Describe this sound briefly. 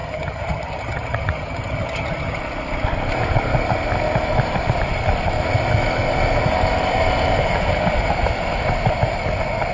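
Motorcycle engine running under way on a gravel road, mixed with wind rumble on the on-board camera microphone.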